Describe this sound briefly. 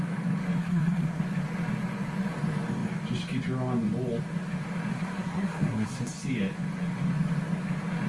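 Golf broadcast audio from a television speaker: faint commentary in a few short phrases over a steady low hum.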